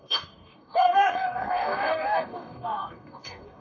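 A baseball bat strikes the pitched ball once with a sharp, ringing crack. About a second later, players and spectators shout and cheer.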